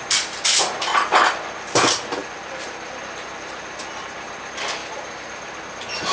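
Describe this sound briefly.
Scattered metal clanks and knocks as an electric pallet stacker is handled and secured inside a truck's cargo body.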